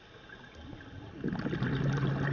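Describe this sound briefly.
Scuba diver breathing through a regulator underwater, about five slow breaths. Each has a rush of exhaled bubbles and a short high hiss of the regulator on the inhale, with quieter pauses between.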